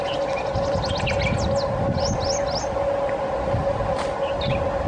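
Birds chirping in quick short calls over a steady droning hum and a low rumble.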